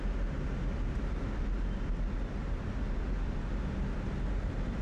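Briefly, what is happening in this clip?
Steady road and traffic noise heard from inside a car driving through a highway tunnel, with a strong low rumble.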